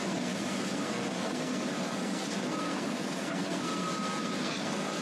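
Heavy equipment working on sand: wheel loaders' diesel engines running steadily, with a backup alarm beeping over them about once a second as a machine reverses.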